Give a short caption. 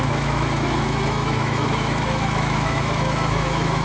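Small gas engine of a Harbor Freight towable backhoe running steadily, driving the hydraulic pump while the bucket digs.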